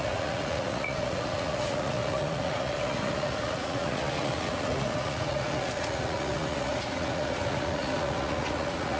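Gas burner running under a large noodle-soup stockpot, a steady roar with a constant hum.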